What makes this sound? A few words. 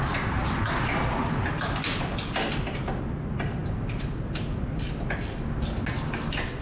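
hand tools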